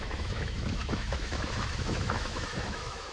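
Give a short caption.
Wind buffeting the microphone and the rumble of a Trek Rail 7 electric mountain bike's tyres rolling down a dirt trail over leaves and stones, with frequent clicks and rattles from the bike.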